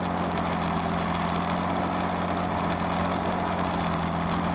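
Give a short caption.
Allis-Chalmers WD45's six-cylinder diesel engine running steadily under load while pulling a plow through stubble.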